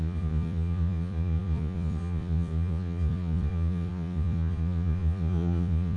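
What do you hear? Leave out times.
Steady cabin drone inside an Embraer E175 on the ground during pushback: a low, even rumble from the aircraft's engines and air systems, with a faint steady high whine over it.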